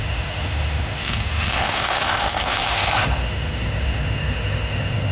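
Dry elbow macaroni tipped from a ceramic bowl into a pot of hot soup: a sharp click about a second in, then the pasta rattling and splashing in for about a second and a half.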